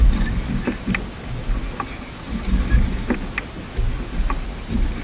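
Small waves lapping and slapping against the hull of a drifting center-console fishing boat, in irregular low splashes with a few light clicks and knocks.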